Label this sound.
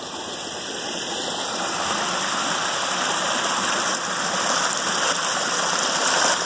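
waterfall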